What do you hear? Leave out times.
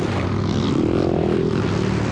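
Racing quad's engine close to an onboard camera, revving up and down in repeated rising and falling sweeps on a dirt flat track.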